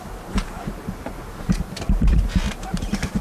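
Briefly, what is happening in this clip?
Irregular knocks and low thumps of someone climbing a telescoping aluminium ladder and clambering into a hard-shell rooftop tent.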